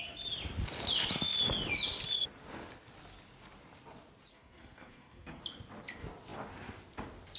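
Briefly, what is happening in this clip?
Emperor tamarins calling: many quick, high-pitched chirps and twitters, and a few long, thin whistles.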